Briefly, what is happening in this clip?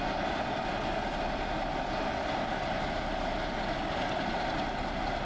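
Diesel locomotive engines running steadily at close range, a continuous rumble that holds level throughout.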